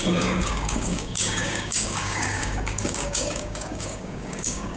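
Eating by hand: fried fish picked apart with the fingers and chewed, heard as a handful of sharp, scattered clicks and smacks.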